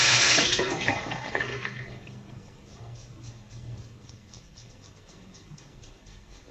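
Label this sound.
water tap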